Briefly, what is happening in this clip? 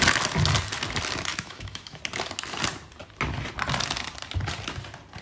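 Irregular crinkling and rustling, with scattered knocks, from things being handled in a kitchen.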